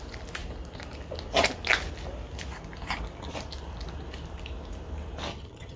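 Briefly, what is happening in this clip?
A Chihuahua chewing a hard treat: irregular crunches and tooth clicks.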